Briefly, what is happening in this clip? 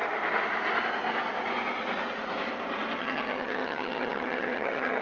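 Narrow-gauge steam train hauled by locomotive 99 1774 running unseen, a steady rail running noise that grows slightly louder as it approaches.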